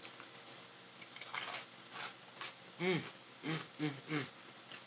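A crisp chip being bitten and crunched in the mouth, in a few sharp crackles, followed by about four short hummed "mm" sounds while chewing.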